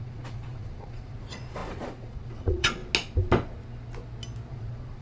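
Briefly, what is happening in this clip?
Steel knife and fork clinking against a ceramic plate while slicing steak: scattered light clicks.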